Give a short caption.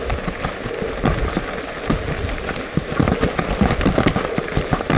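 A mountain bike rolling over a rough gravel dirt track: irregular sharp knocks and rattles as it jolts over bumps, over the crunch of tyres on gravel.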